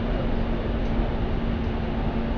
左營區祥和里, Kaohsiung City - in the MRT
Kaohsiung Mass Rapid Transit, from World Games station to Zuoying